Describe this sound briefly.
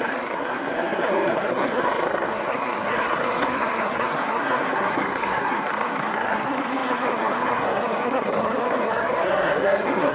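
Light helicopter flying close by, its rotor and engine noise steady and loud throughout.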